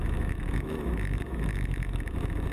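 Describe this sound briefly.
40cc CRRC two-stroke gasoline engine of a giant-scale RC airplane running steadily, heard up close from a camera mounted right beside it on the airframe.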